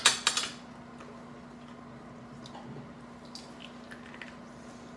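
Eating at the table: a short run of loud crunching snaps in the first half-second, then quieter chewing with faint scattered clicks, over a steady low hum.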